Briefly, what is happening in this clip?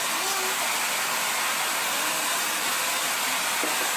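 Corded stick vacuum cleaner running steadily, its nozzle being brushed over a cat's fur.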